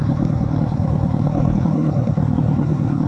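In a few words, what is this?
car engine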